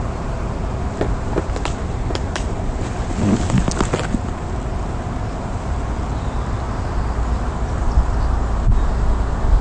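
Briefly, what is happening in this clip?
Wind rumbling and buffeting on the microphone.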